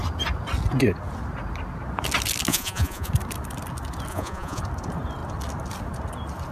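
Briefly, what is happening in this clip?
A dog whimpering briefly among short spoken commands.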